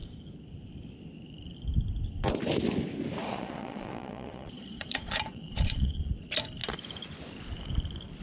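A single shot from a scoped precision rifle about two and a half seconds in, sharp and loud with a brief echo trailing off. A few seconds later come several short sharp metallic clicks as the rifle's action is cycled.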